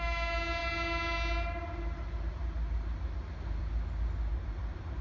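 Train horn sounding one steady, single-pitched blast of about two seconds that cuts off, over a continuous low rumble.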